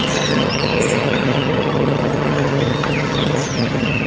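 Steady hum of a riding infield groomer's small engine as it drags the infield dirt, with small birds chirping above it in short falling whistles.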